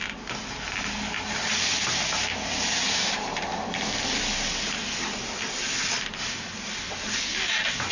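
Palms rubbing and pressing on a framed picture, pushing it onto adhesive tape on the wall: a faint, uneven rubbing hiss that comes and goes, with a few light clicks.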